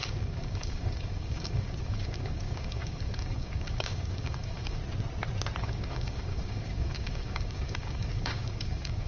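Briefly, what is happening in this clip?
Wood log fire burning in a fireplace: a steady low rumble of flames under constant small crackles, with a few sharper pops scattered through.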